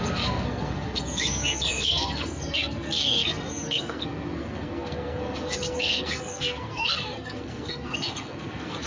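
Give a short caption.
Many short, high chirping calls, some rising and falling, over a faint steady hum.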